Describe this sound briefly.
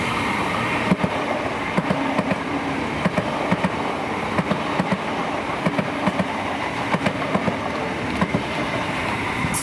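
Hunter class diesel railcar running: a steady engine drone as it approaches.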